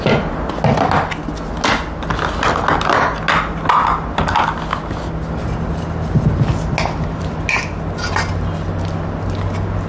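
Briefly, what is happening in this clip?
Wooden spoon knocking and scraping against a wok and plastic lunch containers as stir-fried beef is spooned out.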